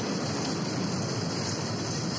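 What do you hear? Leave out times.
Diesel-hauled freight train of tank wagons passing close by, its wheels running on the rails.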